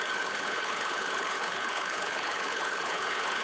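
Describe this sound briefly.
Steady whirring clatter of a film projector mechanism running evenly, with a thin steady whine over it.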